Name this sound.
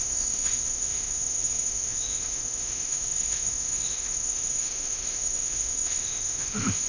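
insects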